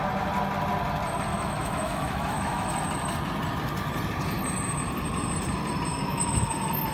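A heavy vehicle's engine running steadily in street traffic: a low rumble with a whine that slowly falls in pitch.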